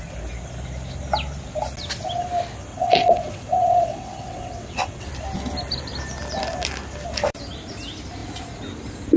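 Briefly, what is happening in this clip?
Birds chirping and calling on and off in the background.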